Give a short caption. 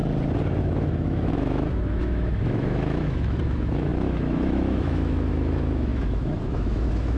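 Honda Africa Twin CRF1100 DCT's parallel-twin engine being ridden off-road over a loud low rumble.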